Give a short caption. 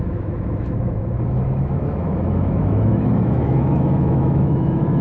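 A Solaris Urbino 12 city bus's DAF PR183 diesel engine and ZF six-speed automatic gearbox, heard from inside, pulling away and accelerating.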